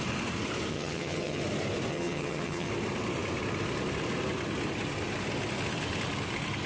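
Toyota Fortuner's V6 engine idling steadily under the open bonnet. It stops abruptly near the end.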